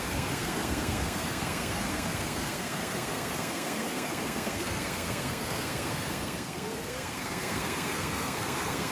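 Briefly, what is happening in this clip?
Steep, large-flow waterfall about 90 m high cascading over rock: a steady, loud rush of falling water.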